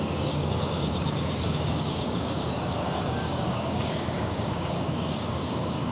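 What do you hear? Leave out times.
Outdoor background ambience: a steady low hum with faint, pulsing high chirping running through it.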